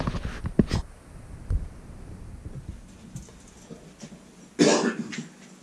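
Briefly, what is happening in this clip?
Handling noise as a camera is moved and set down on a wooden workbench.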